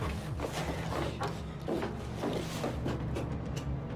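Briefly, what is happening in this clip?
Irregular knocks and clatter of objects being handled, over a low steady hum.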